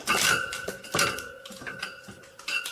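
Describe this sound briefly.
Kittens knocking toys about.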